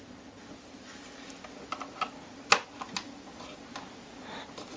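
Light plastic clicks and taps as an Ethernet cable's plug is pushed into a small plastic hub's port, with one sharper click about two and a half seconds in. A faint steady hum lies underneath.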